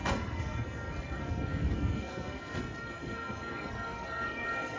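Coal hopper wagons of a freight train rolling past at close range: a steady low rumble of wheels on rail with several steady high-pitched tones over it, and a sharp clank about a quarter of a second in.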